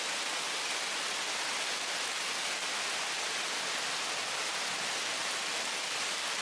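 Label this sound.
rain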